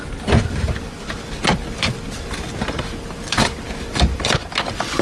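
Irregular sharp clicks and knocks, about eight of them, from hands handling parts and tools behind an F-150's dash support bar during a heater core job.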